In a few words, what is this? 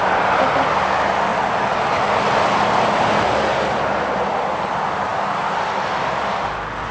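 road traffic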